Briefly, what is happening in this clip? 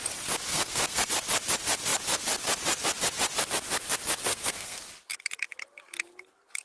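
Angle grinder with a flap wheel grinding the cut metal edges of an engine sump and its plate.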